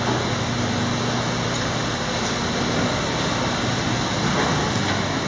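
2008 Ford F-150's 5.4-litre V8 idling steadily, heard from behind the truck, with a steady low hum over a rushing hiss. It gets a little louder near the end.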